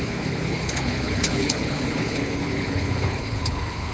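Metal tongs and a wire strainer ladle clinking a few times against a stainless-steel broth pot, over a steady low rumble.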